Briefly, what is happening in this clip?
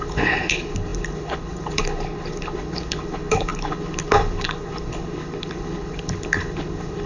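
Close-miked chewing of shrimp and onions in Alfredo sauce, with a few sharp wet clicks.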